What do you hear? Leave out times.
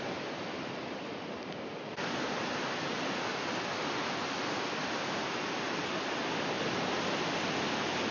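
Ocean surf breaking on a beach.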